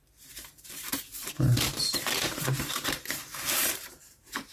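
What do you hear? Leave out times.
Paper crinkling, rustling and tearing as new mandolin strings are taken out of their packaging.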